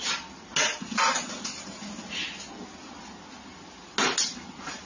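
Plastic water bottle knocking against a hard shelf: two sharp knocks about a second in and two more a little before the end, as it is set down or tipped.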